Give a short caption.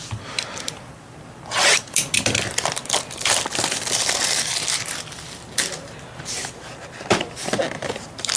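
Sealed packaging of a Topps Tier One baseball card box being torn open.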